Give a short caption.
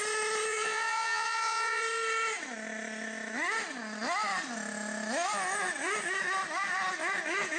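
Nitro RC buggy's small internal-combustion engine revving hard and dropping back to a low idle again and again, with quick rising and falling whines as the throttle is blipped and released.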